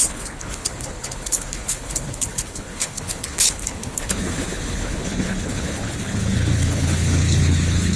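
Light clicking steps on stone paving for the first half. Then a motor vehicle passing with a low rumble that swells, loudest about seven and a half seconds in.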